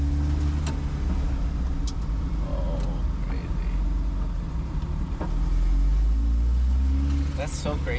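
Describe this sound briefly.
Porsche Cayman race car's engine heard from inside the cabin, with a deep rumble throughout; its pitch rises and falls several times as the throttle is applied and eased off.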